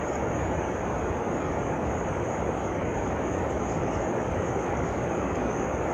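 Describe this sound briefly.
Steady rush of falling water from a waterfall, with a continuous high insect drone above it.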